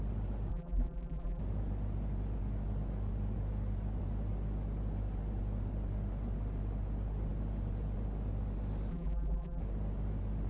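Steady low electrical hum under an even hiss of static, unchanging throughout.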